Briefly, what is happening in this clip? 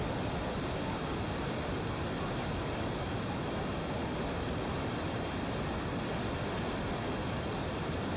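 Iguazu Falls and the Iguazu River in flood: a loud, steady rush of white water, even and unbroken throughout.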